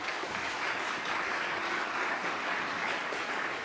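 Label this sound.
audience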